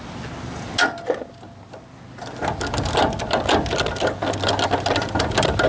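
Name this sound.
trailer jack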